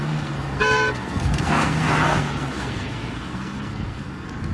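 A single short car-horn toot about a second in, followed by a brief rush of noise, over a low steady engine hum.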